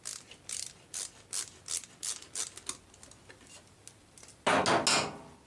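Light clicking of hand tools and metal parts at a small dirt bike's carburetor, two or three clicks a second, as a dried-out, stuck rubber boot is worked loose. A little after four and a half seconds in there is one much louder clatter lasting about half a second.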